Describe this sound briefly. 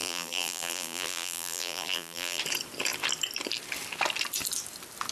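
Close-miked eating sounds.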